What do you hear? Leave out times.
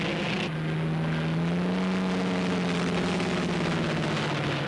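Twin piston engines of a Heinkel He 111 droning as it flies past low.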